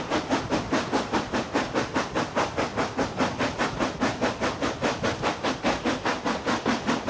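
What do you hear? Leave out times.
Steam locomotive working hard.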